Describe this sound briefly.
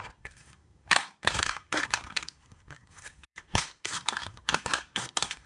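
Scissors snipping brittle gelatin sheets, many sharp crackling cuts in several quick runs with short pauses between them.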